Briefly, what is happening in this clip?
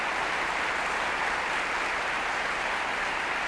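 An audience applauding in a large concert hall.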